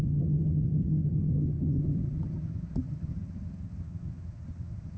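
Scuba diver's exhaled bubbles rumbling low, recorded underwater: a loud bubbling exhale for about two seconds, then quieter bubbling, with one sharp metallic click about three seconds in.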